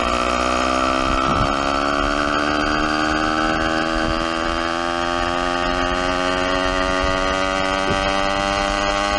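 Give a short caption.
YD100 two-stroke motorized bicycle engine running while riding.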